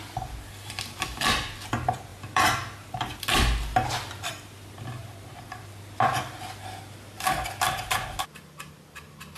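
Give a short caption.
Chef's knife knocking on a wooden cutting board in irregular single cuts as pok choy and garlic cloves are sliced and chopped, over a faint steady hum.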